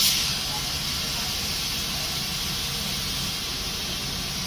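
Compressed air hissing steadily from a diesel train's brake system, starting suddenly and holding level, over the low rumble of the idling diesel engine.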